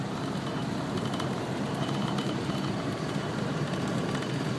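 Off-road side-by-side (UTV) engine running steadily while driving over a gravel dirt trail, with tyre and wind noise.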